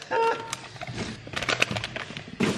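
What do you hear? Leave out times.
Gloved hands rummaging in a cardboard parcel, its packaging rustling and crinkling in quick, irregular crackles.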